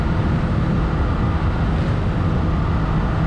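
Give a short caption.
Kawasaki H2 motorcycle engine running at a steady road cruise under heavy wind noise on the microphone.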